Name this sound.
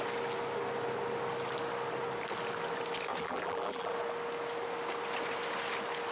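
rushing water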